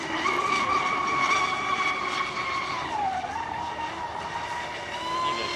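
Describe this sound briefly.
Promise Hobby Falcon catamaran RC boat's Castle 2028 brushless electric motor whining at high speed, the pitch sliding up and down with throttle through the turns.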